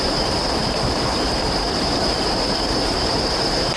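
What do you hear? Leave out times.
Steady high-pitched drone of an evening insect chorus in the woods.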